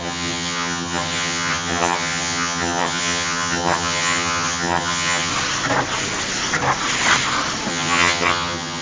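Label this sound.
plastering float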